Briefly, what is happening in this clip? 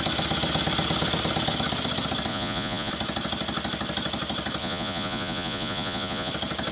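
Stuart Models S50 single-cylinder model steam engine running fast on compressed air: a rapid, even exhaust beat with a steady hiss of air.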